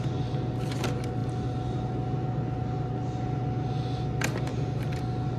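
Steady low machine hum with a faint steady whine over it, the running of a shop's refrigerated display cases. There are a few light clicks and crinkles of plastic packaging being handled near the start, and a couple more near the end.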